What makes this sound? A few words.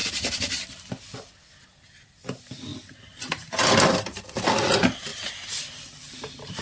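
rubbing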